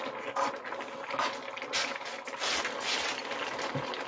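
Metal ladle and spoon scraping and clinking against a pan of tteokbokki as saucy rice cakes are scooped out, a short knock or scrape every half-second to second.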